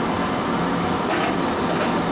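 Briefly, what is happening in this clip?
Coal forge fire under an air blast, a steady rushing noise, with scattered metallic clinks and knocks as the steel plate held in tongs is shifted about in the burning coal.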